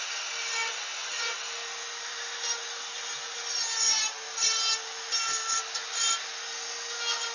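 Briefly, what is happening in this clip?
Electric die grinder with a Saburrtooth carbide taper bit running with a steady whine while grinding and texturing carved wood.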